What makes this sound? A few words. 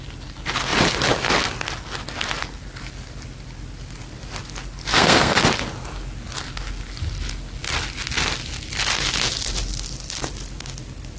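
rustling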